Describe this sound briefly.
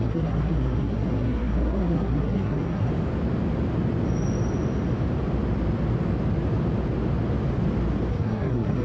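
Steady low rumble and hiss of an underground railway platform.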